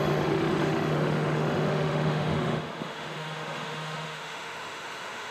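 A motor vehicle's engine running at a steady pitch, which drops away sharply about two and a half seconds in, leaving a quieter street hum.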